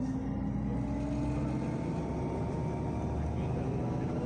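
Weichai WP7NG280E51 compressed-natural-gas engine of a Volgabus-5270.G4 city bus pulling under load as the bus moves off, heard from inside the passenger cabin: a steady engine drone with a thin whine above it.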